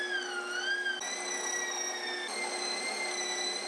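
Electric meat grinder running, grinding pork into mince: a steady motor whine that starts abruptly, its pitch wavering briefly in the first second before settling.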